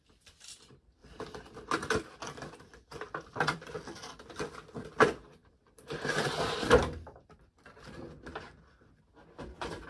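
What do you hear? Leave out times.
Cardboard figure box and clear plastic blister tray being opened by hand: scattered taps, clicks and scrapes.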